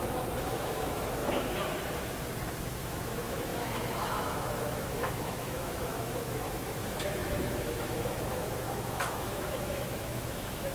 Ascolto il tuo cuore, città. I listen to your heart, city. Several chapters **SCROLL DOWN FOR ALL RECORDINGS** - Evening with voices and radio in background in the time of COVID19 Soundscape
"Evening with voices and radio in background in the time of COVID19" Soundscape
Chapter LXXVI of Ascolto il tuo cuore, città. I listen to your heart, city
Thursday May 14th 2020. Fixed position on an internal terrace at San Salvario district Turin, sixty five days after (but day eleven of Phase II) emergency disposition due to the epidemic of COVID19.
Start at 10:50 p.m. end at 11:40 p.m. duration of recording 50’00”
14 May 2020, ~23:00